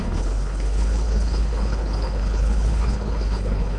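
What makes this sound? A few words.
bulldozer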